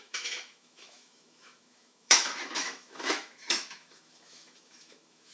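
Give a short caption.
Hard plastic toy record discs clattering and knocking on a hardwood floor and against a toy record player.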